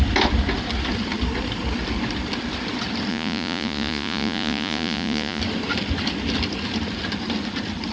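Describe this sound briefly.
OO gauge model freight train running along the track: a steady rumble of wheels and motor that grows louder as the train comes closer.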